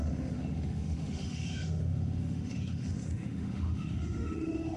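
Motorcycles and a trike riding past in a close procession, their engines rumbling steadily as one bike after another goes by.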